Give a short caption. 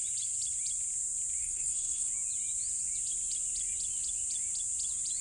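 Loud, steady chorus of crickets, one continuous high-pitched trill, with birds chirping in quick repeated notes over it.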